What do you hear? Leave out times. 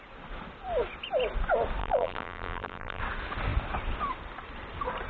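Chickens giving short calls.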